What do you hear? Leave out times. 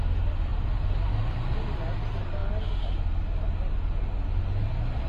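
Engine of a lifted 4x4 off-road SUV running with a steady low rumble as the vehicle creeps slowly forward, its pitch shifting a little as it moves.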